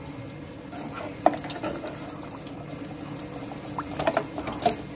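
Filled wraps deep-frying in hot oil, the oil bubbling and sizzling steadily around them. A sharp click comes about one and a half seconds in, and a few more come near the end.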